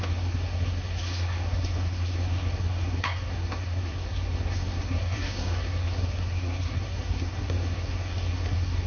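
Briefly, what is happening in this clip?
Potatoes frying in mustard oil in a pan, a steady sizzle over a constant low hum. A ladle stirs the pulao in the pot beside it.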